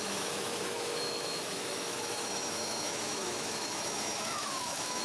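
Bagless upright vacuum cleaner running steadily on carpet: a constant rush of air with a steady whine from the motor.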